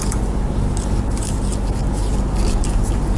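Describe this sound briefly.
Small screw being driven by hand with a precision screwdriver through an alligator clip into the plastic end of a flexible tripod leg: faint scraping and ticking.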